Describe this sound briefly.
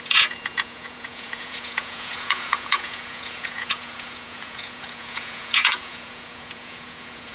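Scattered sharp light knocks and clicks from handling glued-up strips of western red cedar and plastic spring clamps during a glue-up, some in quick pairs, over a faint steady hum.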